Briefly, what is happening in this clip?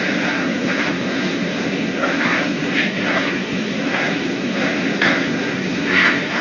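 Steady electrical hum in the room.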